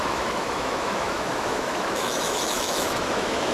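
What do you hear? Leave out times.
Steady rush of a shallow, rocky stream flowing through a riffle.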